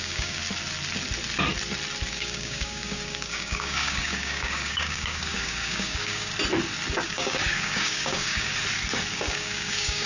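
Chicken strips, onion and just-added raw chicken liver sizzling in hot oil in a nonstick pan, stirred and tossed with a wooden spatula. The spatula scrapes and taps against the pan every now and then over the steady sizzle.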